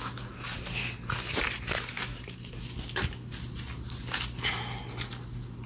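Hands handling a smartwatch's cardboard box and sleeve: scattered light taps, scrapes and rustles, with one sharp knock about a second in.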